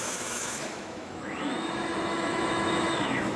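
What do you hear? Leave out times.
Robotic welding.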